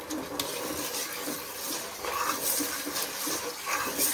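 A spoon stirring thin split moong dal payasam in a pot: the liquid sloshes, with a few brief scrapes of the spoon against the pot, about two seconds in and again near the end.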